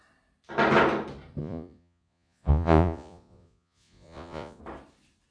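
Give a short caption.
A chainsaw's plastic recoil-starter cover being prised off and lifted away.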